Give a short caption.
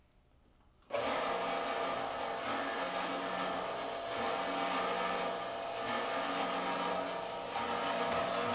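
Automatic band saw sharpener and setter being switched on: a sharp click.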